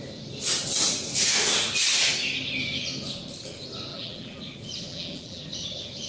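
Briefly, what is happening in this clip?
Whiteboard marker writing on a whiteboard: a run of short scratchy strokes.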